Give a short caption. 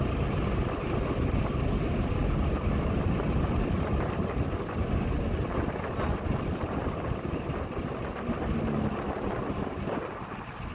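Steady engine and road noise heard from inside a car cruising at highway speed.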